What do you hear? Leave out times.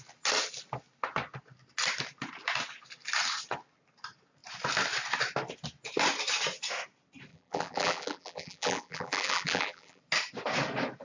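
Plastic wrapping and packs of trading cards being torn open and crumpled by hand: irregular crinkling and ripping in bursts, with short pauses between.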